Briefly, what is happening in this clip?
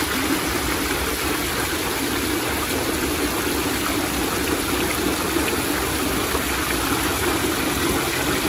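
Many small fountain jets falling into a pond, a steady spatter and splash of water drops on the water's surface.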